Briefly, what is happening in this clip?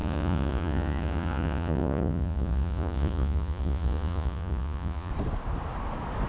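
Gale-force wind buffeting the microphone, a heavy, uneven low rumble.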